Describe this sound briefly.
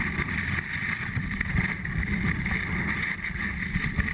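Snowboard sliding and carving over snow, heard through a camera mounted on the board: a loud, steady rumble of the board on the snow, with wind on the microphone.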